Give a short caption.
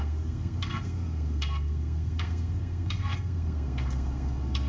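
A propane burner running steadily under a disco wok of boiling water.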